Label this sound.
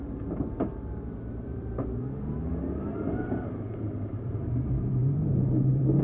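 vehicle engine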